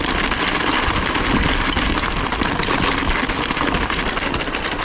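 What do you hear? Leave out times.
A Specialized Turbo Levo e-mountain bike being ridden over a dirt trail: tyres rolling and the bike rattling steadily over the bumps, with a constant low rumble.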